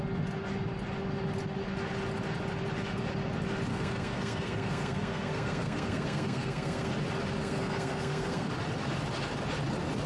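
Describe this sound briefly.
Electric passenger train running along the track, with steady wheel-on-rail rumble and hiss and light clicks of the wheels over the rails as it gathers speed.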